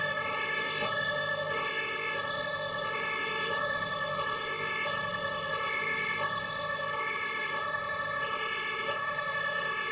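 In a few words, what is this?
fire truck siren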